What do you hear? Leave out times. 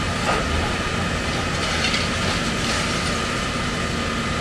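Heavy excavator running steadily under load.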